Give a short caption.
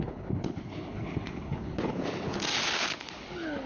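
Consumer fireworks: a few scattered sharp bangs.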